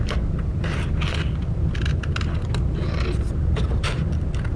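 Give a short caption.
Handheld scissors cutting paper: a faint, irregular run of short snips as a paper template is cut out.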